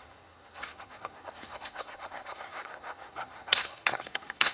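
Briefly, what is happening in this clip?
Knife blade shaving thin curls off a wooden stick to make a feather stick.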